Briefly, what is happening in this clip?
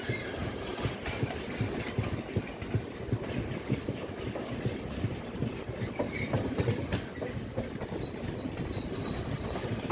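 Moving train heard from a passenger coach running alongside a container freight train: steady rumble and clatter of steel wheels on the rails, with a few brief high wheel squeals.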